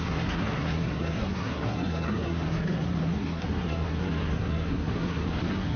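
Bottom-terminal machinery of a Leitner detachable high-speed quad chairlift running with a steady low hum as the chair rolls out through the station. A higher droning tone joins about half a second in and holds for about three seconds.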